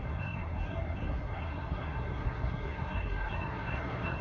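Horn of an approaching Kansas City Southern diesel locomotive sounding faintly from a distance as a steady chord of high notes, with a lower note joining about halfway through, over a low steady rumble.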